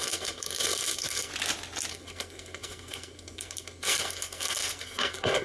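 Packaging crinkling and rustling as it is handled: a run of crinkles at the start, a quieter stretch, then two short bursts of crinkling near the end.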